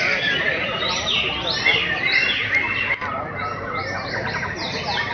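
White-rumped shama (murai batu) singing in a contest cage: a fast, unbroken run of repeated whistles and chattering phrases.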